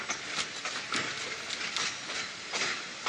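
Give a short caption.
Wheels of an excursion train's passenger coach rolling over jointed track and yard switches.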